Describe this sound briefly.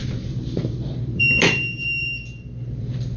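Interior panel door being handled and opened.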